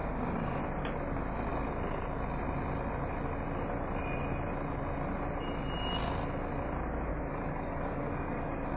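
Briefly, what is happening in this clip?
Volvo B7TL bus's engine cooling fan whining steadily, heard from inside the bus over engine and road noise, with the vacuum-cleaner-like whine that earns it the "Hoover" nickname.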